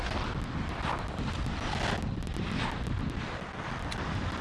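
Wind buffeting the action camera's microphone as it moves: a loud, steady low rumble with a hiss that swells about once a second.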